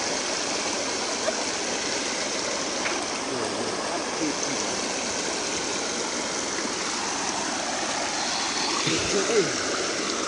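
Stream water rushing steadily through a stick-fence weir, an even hiss of white water.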